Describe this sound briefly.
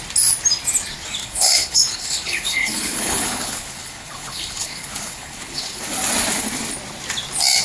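Tui calling: a scattered run of short clicks, chirps and high notes.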